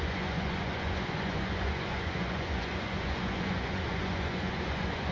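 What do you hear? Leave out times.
Steady rushing air noise on an airliner's flight deck in flight: airflow over the nose and windscreen, with a low rumble beneath.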